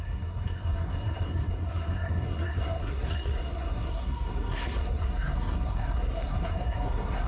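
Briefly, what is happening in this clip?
Several Norfolk Southern diesel freight locomotives running past at low speed: a steady low engine rumble with a faint steady whine above it, slowly growing louder.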